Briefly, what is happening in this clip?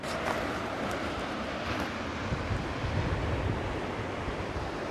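Sea surf washing on a rocky shore, a steady rush of waves.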